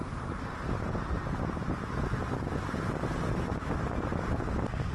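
Wind buffeting the microphone: a loud, gusty low rumble with irregular thumps.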